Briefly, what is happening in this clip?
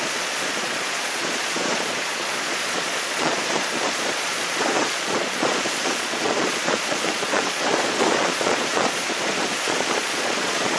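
Wind buffeting the microphone over splashing water, a steady rush with uneven gusty flutters.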